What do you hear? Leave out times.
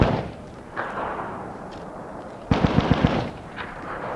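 Two short bursts of automatic machine gun fire.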